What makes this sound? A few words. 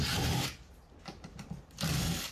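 impact driver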